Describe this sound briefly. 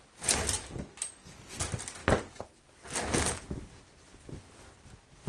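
Sheets of paper rustling as they are handled, in short irregular bursts.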